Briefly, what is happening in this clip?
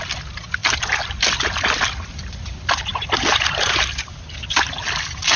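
Shallow water sloshing and trickling, broken by short splashes.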